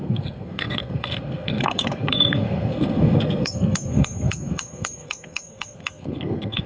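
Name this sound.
digging tool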